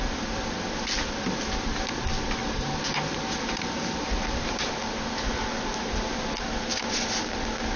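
A dozen or so small sharp clicks and ticks at uneven intervals, over a low steady hum and faint low rumble.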